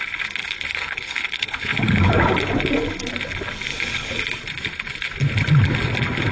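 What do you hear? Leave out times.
A scuba diver breathing out through the regulator.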